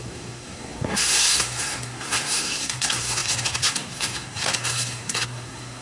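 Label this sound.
plastic tray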